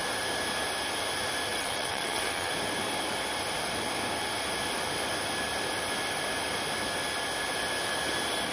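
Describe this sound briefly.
Hand-held hair dryer running steadily on wet hair: an even rush of blown air with a thin high whine from its fan motor on top.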